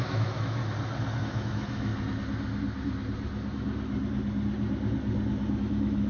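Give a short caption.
A 2003 Ford Mustang SVT Cobra's supercharged 4.6-litre V8 idling steadily.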